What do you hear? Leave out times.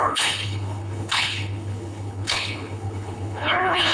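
Indian ringneck parakeet calling: a string of wavering, squawking calls with a few short sharp shrieks between them, over a low steady hum.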